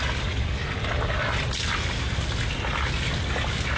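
Water trickling and splashing from a watering can onto potted plants and soil, over a steady low rumble.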